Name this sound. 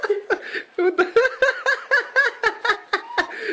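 laughter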